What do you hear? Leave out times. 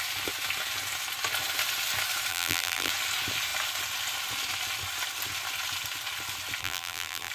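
Chicken pieces sizzling in a kadai over an open fire while a metal spatula stirs them, scraping and clicking against the pan.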